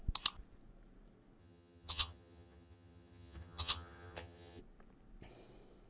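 Fingers pressing and tapping a SoundPEATS Watch 2 smartwatch on the wrist: three pairs of sharp clicks about a second and a half apart, with a few soft handling bumps near the start.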